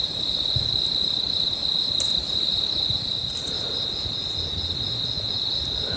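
Crickets chirping: a steady, high-pitched pulsing trill that carries on without a break.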